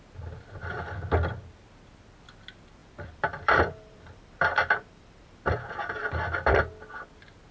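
Cardboard box and packaging being handled during unpacking: four bursts of rustling and scraping, each with a sharp knock, the loudest a little under four seconds in.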